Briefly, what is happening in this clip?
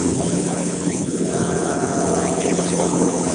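A steady, high-pitched cicada drone in summer daylight.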